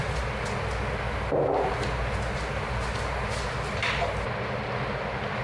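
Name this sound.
knock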